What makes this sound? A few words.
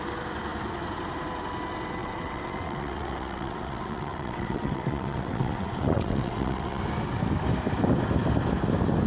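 wheel loader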